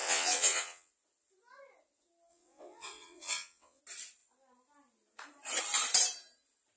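Chapati dough being rolled out with a rolling pin on a small wooden board: clattering bursts of about a second each, four times, with quieter gaps between.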